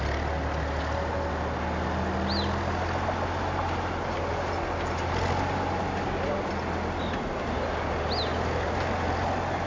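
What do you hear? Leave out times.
Outdoor ambience: a steady low rumble with faint, short high chirps now and then.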